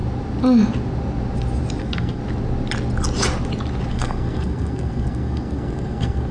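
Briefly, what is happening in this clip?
Close-miked eating of spicy Samyang instant noodles: irregular wet slurps, chews and small crunches, over a steady low hum.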